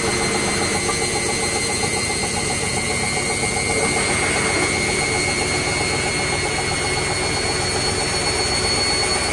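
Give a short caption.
Aldi front-load washing machine in its final high-speed spin (set to 1200 rpm).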